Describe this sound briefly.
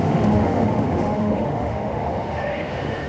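City street traffic.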